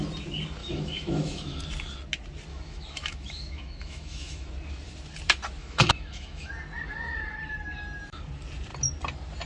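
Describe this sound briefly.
Sharp metal clicks and taps from hand tools working on a rusty revolver frame clamped in a bench vise.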